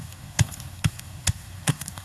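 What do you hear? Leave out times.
Wooden pestle pounding garlic cloves in a wooden mortar. A few scattered knocks come first.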